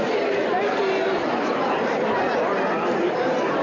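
Many people talking at once in a room: overlapping, indistinct conversation with no single voice standing out.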